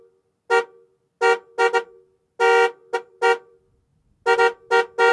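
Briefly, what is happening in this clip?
Car horn sounding two notes together, honked in a series of quick short toots mixed with long blasts.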